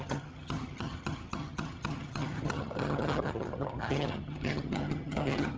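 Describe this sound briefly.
Paintball markers firing. Scattered single shots come first.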